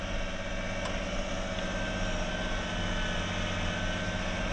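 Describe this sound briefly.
Kubota compact tractor's diesel engine running steadily as the tractor drives, with a steady whine over the engine note.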